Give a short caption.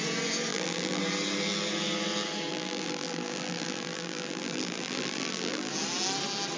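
Several racing mopeds' small engines buzzing at high revs around the track, their overlapping pitches rising and falling as they pass.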